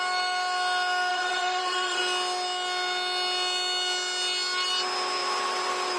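Table-mounted Freud router with a round-over bit running at full speed with a steady high whine while a Baltic birch plywood boomerang blank is fed around the bit. Near the end the whine falls steadily in pitch as the router is switched off and spins down.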